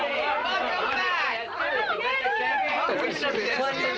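Several people talking excitedly over one another in a crowded group greeting, no single voice clear.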